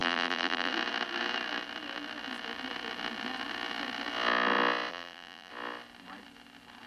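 Shortwave static and interference from a Zenith 4-T-26 tube radio's speaker as the tuning knob is turned: a hiss laced with steady whistling tones. About four and a half seconds in, a brief louder squeal of shifting tones passes, then the hiss drops quieter.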